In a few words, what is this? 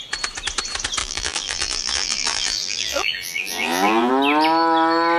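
cow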